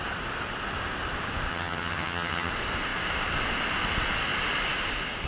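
Ocean surf washing onto a sandy beach, a steady hiss, with wind rumbling on the microphone. A few low thumps come near the end.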